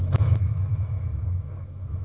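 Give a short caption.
Benedini sound unit in a 1/6-scale King Tiger RC tank model playing a simulated tank engine idling with a steady low drone.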